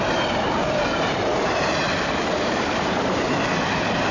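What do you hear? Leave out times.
Double-stack container cars of a CSX freight train rolling steadily past, steel wheels clicking on the rails. A steady ringing tone sits under higher wavering wheel squeals.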